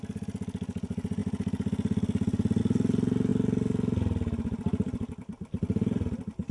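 Motorcycle engine running close to its exhaust as the bike pulls a plough through the soil, a fast steady beat of exhaust pulses. The note drops a little about four seconds in, and the beat falters and dips unevenly around five to six and a half seconds in before picking up again.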